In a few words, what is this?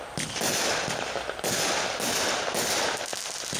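fireworks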